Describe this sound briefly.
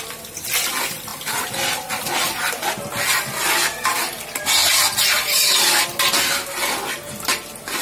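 Metal spoon stirring a thick curry in a metal cooking pot, with irregular clinks and scrapes against the pot's sides and bottom.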